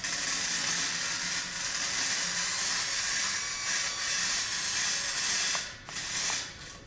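Power tool with a socket on a long extension, spinning off the nut that holds the connecting rod on the air compressor's motor shaft. It runs steadily for about six seconds, then in a few short bursts.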